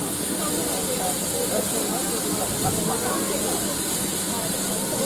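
Steady high hiss of steam escaping from the standing LMS Jubilee 4-6-0 steam locomotive 45699 Galatea, with indistinct voices of people nearby.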